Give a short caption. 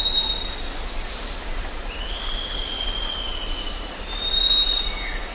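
Rainforest ambience of several birds calling.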